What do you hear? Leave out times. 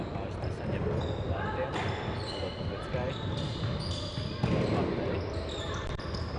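Sneakers squeaking and footsteps on the wooden floor of a large sports hall as players run, with voices in the background.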